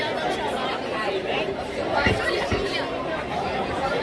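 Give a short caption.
Spectators chatting around the camera in the stand, several voices overlapping with no clear words.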